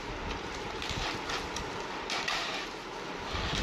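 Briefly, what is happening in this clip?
Cardboard packaging being opened by hand: scraping and rustling as a plastic insert tray slides out of its cardboard sleeve, with many scattered clicks and taps.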